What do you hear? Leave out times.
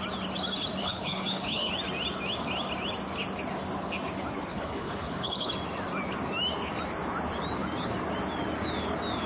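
Outdoor rural ambience: a steady high-pitched insect chorus, with frequent short bird chirps in quick runs.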